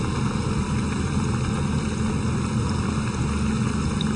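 Hollowed zucchini deep-frying in a pot of hot oil: a steady sizzle. The zucchini are being fried to about half-done, just starting to brown.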